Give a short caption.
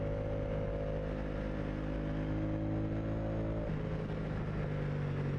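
Ducati Streetfighter V4's V4 engine running under way in third gear.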